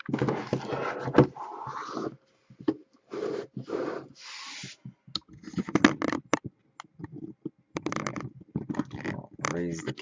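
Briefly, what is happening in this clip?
Foil-wrapped trading card boxes being slid out of a cardboard shipping case and stacked on a desk: irregular rustling and scraping of cardboard and wrapping, with short knocks as the boxes are set down.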